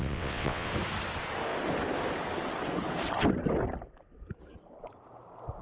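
Water rushing and wind buffeting a camera carried down an enclosed body water slide, ending in a loud splash into the pool about three and a half seconds in. After the splash the sound drops to a muffled underwater gurgle, with the high end cut off.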